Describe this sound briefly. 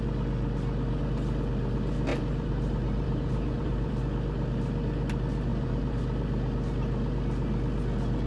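Bus engine running steadily at idle, heard from inside the cabin: an even, unchanging low hum with a held higher tone over it.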